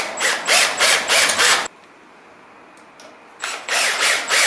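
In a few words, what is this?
screwdriver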